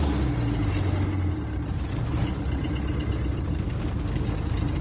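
The Mitsubishi 4D34T turbo-diesel four-cylinder of a 1991 Dodge D150 pickup running as the truck drives along, heard from inside the cab with a rattly drone. The low engine note eases off about one and a half seconds in.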